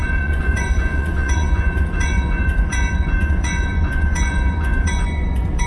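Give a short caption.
CSX GE ES40DC diesel locomotives rumbling at low speed as they approach a grade crossing.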